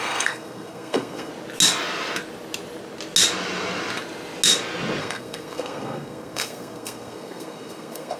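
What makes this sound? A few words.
torch lighter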